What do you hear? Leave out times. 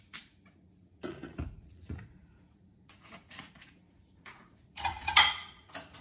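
Kitchen handling sounds: scattered light clicks and taps.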